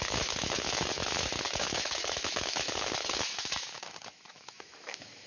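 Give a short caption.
Ground fountain firework spraying sparks with a dense, rapid crackle of pops over a hiss.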